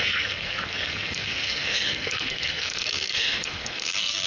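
Spinning reel's drag buzzing in short spurts, then running steadily from about four seconds in as a hooked sea bass pulls line off against it. Water lapping softly underneath.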